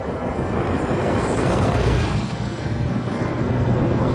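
Steady loud rush of road and wind noise in a moving car as a column of tanks and tracked armoured vehicles passes close by, under a low steady engine drone.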